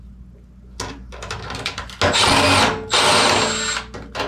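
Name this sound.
power driver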